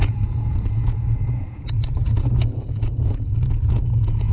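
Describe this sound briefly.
Mountain bike rolling fast over a dirt trail, heard from a bike-mounted camera: a loud, steady low rumble of wind buffeting the microphone and tyres on the ground, with frequent sharp clicks and knocks as the bike rattles over bumps and roots.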